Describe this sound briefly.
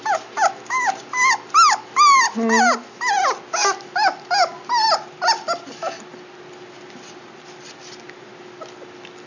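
Young Labrador retriever puppies whining and yelping in short, high-pitched cries that rise and fall.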